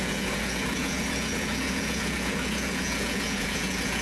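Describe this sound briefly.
MerCruiser 3.0 inline four-cylinder marine engine idling steadily at about 500 rpm, a little low, run briefly without cooling water.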